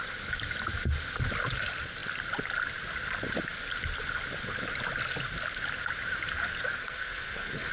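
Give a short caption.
Water sounds of a cedar canoe being paddled: small splashes and drips from the paddle over a steady hiss of water.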